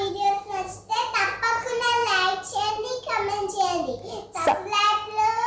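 A young girl singing in a high voice, in short sung phrases that glide and hold in pitch.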